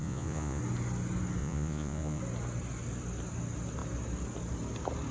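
Crickets chirring in a steady high drone over a low steady hum. Near the end there are two sharp clicks.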